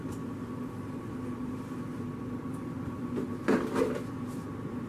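Plastic kitchen containers and bowls being handled on a counter: a sharp clack about three and a half seconds in, a softer one just after, and another near the end, over a steady low room hum.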